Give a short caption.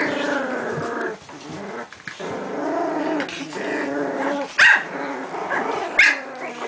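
Several puppies growling and barking in a long, continuous stretch of rough play, with many sharp clicks and knocks.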